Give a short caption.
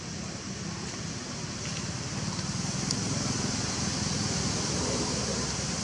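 Steady outdoor background noise: a low rumble under a constant high hiss.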